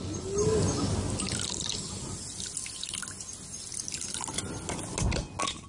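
Water trickling and dripping as it is poured from a thermos bottle into a cup. A few sharp knocks come near the end.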